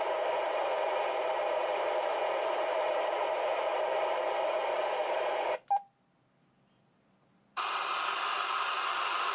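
Radio receiver static: the steady hiss of an open squelch from a transceiver's speaker, with no signal on the channel. About five and a half seconds in, a button press on the small dual-band mobile transceiver gives a click and a short beep, the hiss stops, and it comes back about two seconds later.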